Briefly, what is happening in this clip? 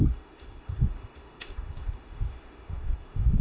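Typing on a computer keyboard: irregular key clicks, with a few dull low thumps that are the loudest sounds.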